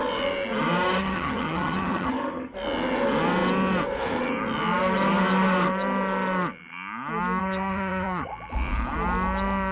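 Cattle mooing: about six long moos, each roughly a second, one after another over a steady noisy background.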